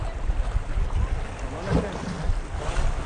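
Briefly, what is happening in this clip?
Wind buffeting the microphone over choppy river water slapping against a concrete seawall, with faint voices in the background.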